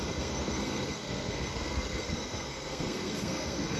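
NS ICMm (Koploper) electric multiple unit rolling slowly into the station platform, a steady low rumble with faint steady electrical tones above it.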